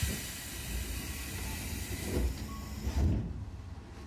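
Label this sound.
train air release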